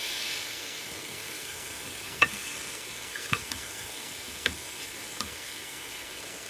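Marinade-glazed chicken sizzling on a hot grill pan, a steady hiss. Metal tongs click against a ceramic baking dish about five times, sharpest about two seconds in, as they scoop and stir the marinade.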